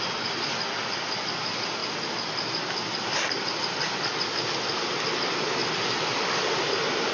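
Insects trilling steadily in a high, pulsing band over an even outdoor hiss, with a single sharp knock about three and a half seconds in.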